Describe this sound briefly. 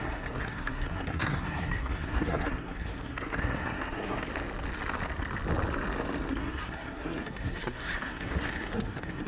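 Mountain bike riding down a rocky trail: tyres crunching and skittering over loose stones.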